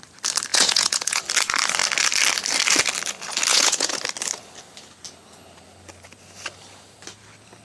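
Foil Pokémon card booster pack wrapper being torn open and crinkled for about four seconds, then a few soft clicks and light rustling as the cards are slid out and handled.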